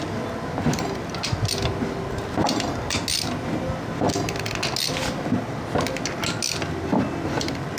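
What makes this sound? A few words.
socket wrench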